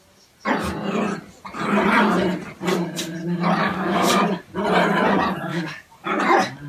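Small dogs growling in play-fighting as they wrestle, in about five long growls with short breaks, starting about half a second in.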